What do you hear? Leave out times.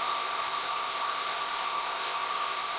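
Takakita round-bale wrapper running as it turns a straw bale and wraps it in stretch film.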